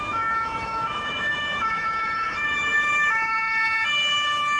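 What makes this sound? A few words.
police siren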